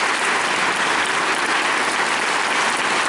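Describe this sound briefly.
Audience applauding: dense, steady clapping from a full hall, at an even level.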